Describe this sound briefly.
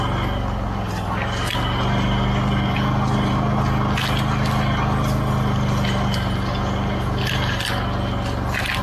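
Can-Am Outlander XMR 650 ATV's V-twin engine running at a steady low speed, with scattered sharp clicks and knocks.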